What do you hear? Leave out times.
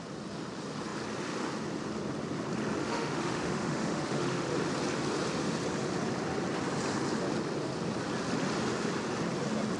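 Wind and choppy river water washing steadily, under the low steady hum of a sailboat's motor running under power.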